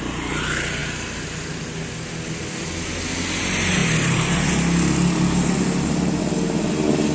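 Street traffic with motorbike engines passing close by. A low engine hum swells and grows louder from about halfway through.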